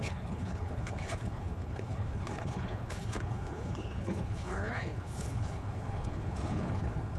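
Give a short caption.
Plastic shrink-wrap crinkling and tearing in short, sharp crackles as it is peeled off a sealed box of trading cards. A steady murmur of crowd chatter runs underneath.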